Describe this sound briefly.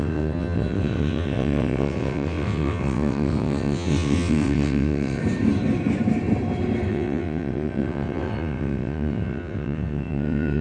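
Freight cars of a long BNSF manifest train rolling past at steady speed, steel wheels running over the rails with a clickety-clack. The tank cars, autoracks and boxcars go by with an even rumble throughout.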